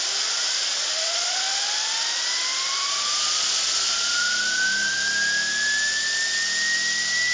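Compressed air from a small compressor blasting through a metal 3D-printed turbine. There is a loud hiss, with a whine that rises steadily in pitch as the turbine spins up and levels off near the end, then cuts off suddenly.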